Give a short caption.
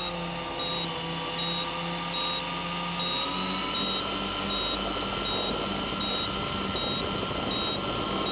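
Octocopter's electric motors and propellers whirring steadily in flight, heard through the onboard microphone.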